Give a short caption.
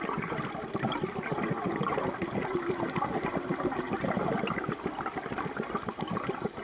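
Scuba diver breathing through a regulator underwater.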